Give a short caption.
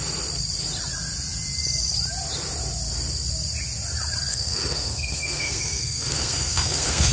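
Steady high-pitched insect chorus.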